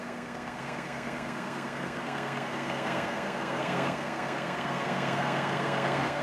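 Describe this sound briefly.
Vitamix blender running on a thick corn chowder of potatoes, corn, onions, stock and almond milk.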